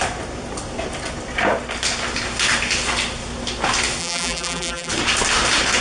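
Kitchen handling noises: a plastic grocery bag rustling and crinkling in short bursts as it is handled, with light knocks of bowls on the counter.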